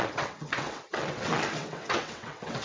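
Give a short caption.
Plastic grocery packaging rustling and crinkling unevenly as it is handled.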